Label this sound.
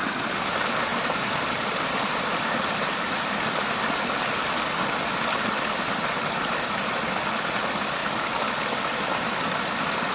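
stream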